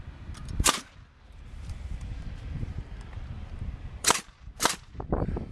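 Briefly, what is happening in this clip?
Paslode pneumatic framing nailer driving nails into wall-framing lumber, about six sharp shots.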